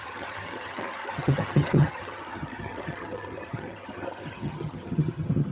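Steady outdoor rushing noise with a few irregular low thumps, about one and a half seconds in and again near the end.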